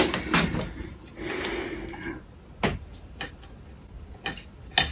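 A scattering of light clicks and taps as small metal crankshaft pieces are handled and lined up on a vermiculite soldering block.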